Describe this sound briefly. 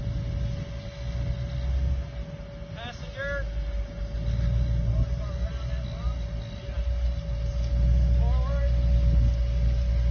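Rock-crawler buggy's engine running at low revs as it crawls up a rock ledge, its deep rumble swelling and easing with the throttle, under a steady thin whine.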